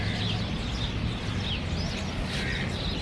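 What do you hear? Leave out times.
Several birds chirping and calling in short, repeated notes over a steady low background hum.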